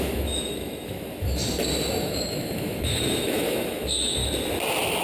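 Squash rally: the rubber ball struck by rackets and slapping off the court walls, a hollow smack about every second and a half that rings briefly in the enclosed court, with short shoe squeaks on the wooden floor between hits.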